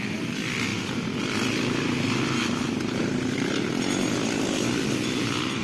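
Small underbone motorcycle engines revving hard as the bikes race on a dirt track. The sound grows louder about a second in as a bike comes closer.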